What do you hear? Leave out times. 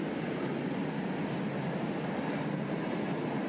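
Freight train of open-top wagons rolling past close by: a loud, steady noise of wheels running on the rails.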